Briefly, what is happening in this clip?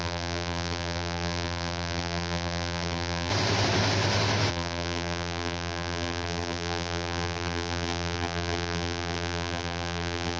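Engine of a Thai-built 'kangaroo' paddy tractor running steadily and loudly as the tractor wades through deep mud in a flooded rice field.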